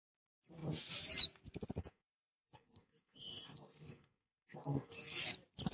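Orange-headed thrush singing: a string of high, clear whistled phrases with falling glides and quick rattling trills, broken by short pauses.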